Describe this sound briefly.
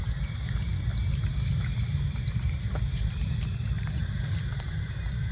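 Macaques eating mango: scattered small clicks of chewing and handling fruit over a steady high-pitched drone and a low rumble.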